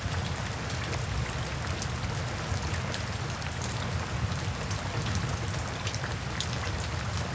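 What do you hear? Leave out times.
Steady rain falling.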